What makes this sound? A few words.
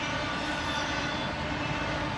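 freight train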